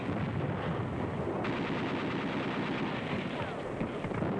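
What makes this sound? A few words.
gunfire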